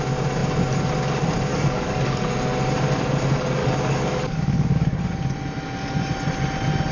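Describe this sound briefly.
John Deere 5085M tractor's diesel engine running steadily under load while pulling a harrow.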